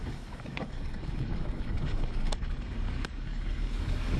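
Car interior noise while driving on a snowy road: steady low engine and tyre rumble with wind noise on the microphone, and two sharp clicks a little past halfway.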